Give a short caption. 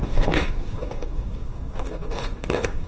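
Dull hobby-knife blade cutting through kit packaging.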